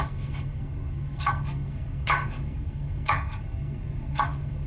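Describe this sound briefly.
Chef's knife slicing hot peppers into rings on a wooden cutting board.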